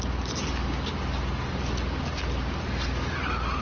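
Low steady hum with scattered faint clicks and scratches, as a tiny chihuahua puppy moves about inside a mesh pet carrier.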